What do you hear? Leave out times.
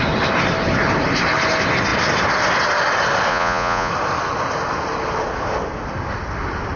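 Military jet engine noise.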